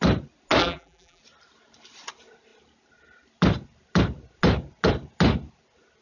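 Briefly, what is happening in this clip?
Hammer striking a front wheel hub assembly to seat it in the steering knuckle.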